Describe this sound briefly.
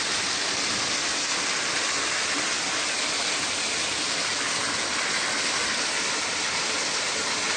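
A small waterfall spilling over rock into a shallow pool: a steady, even rush of splashing water.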